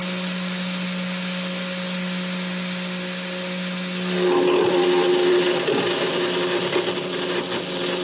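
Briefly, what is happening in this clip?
3018 desktop CNC router milling aluminium.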